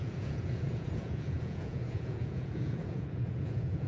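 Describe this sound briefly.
ET22 electric freight locomotive hauling a container train past at close range.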